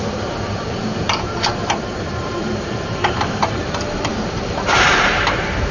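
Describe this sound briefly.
Scattered clicks and taps of hands and tools working on the exhaust underside of a car at the downstream O2 sensor, over a steady low workshop rumble.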